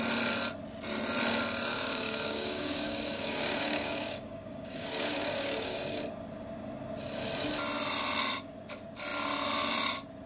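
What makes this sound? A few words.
wood lathe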